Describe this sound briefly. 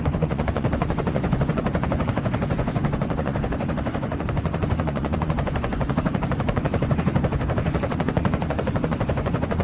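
Engine of a small off-road vehicle running steadily at a rapid, even pulse as it drives along a dirt track.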